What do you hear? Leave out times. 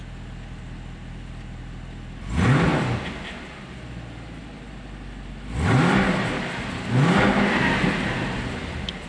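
Supercharged 6.2-litre LT4 V8 of a 2023 Camaro ZL1 idling in park and revved in six quick blips, some in pairs, each rising sharply and falling back to idle.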